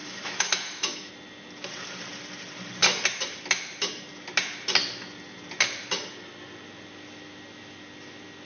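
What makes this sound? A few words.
sewing machine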